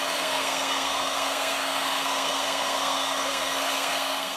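Heat gun blowing hot air with a steady rush and a low hum, warming a smartphone's glued back cover to soften the adhesive; it dies away shortly before the end.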